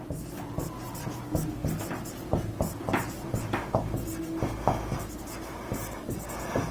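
A pen writing by hand on the screen of an interactive display board: a run of quick, irregular taps and short scratches as each stroke is made, over a steady low hum.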